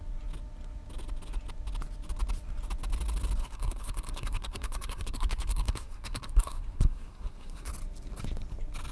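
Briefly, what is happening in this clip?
Graphite pencil scratching across drawing paper in sketching and shading strokes, denser in stretches of quick hatching, over a steady low rumble.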